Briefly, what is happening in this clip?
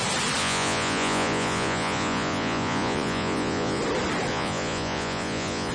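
F/A-18 Super Hornet jet engines running on an aircraft carrier flight deck.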